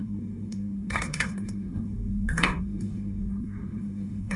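A few light clicks and taps of a small glass and spoon against a wok as oil is poured in and the glass is taken away: a little cluster about a second in, then single taps, over a steady low hum.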